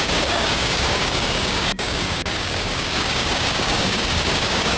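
Steady broad rush of city traffic noise heard from high above a busy intersection, with no distinct horns or engines standing out. It cuts out briefly twice about two seconds in.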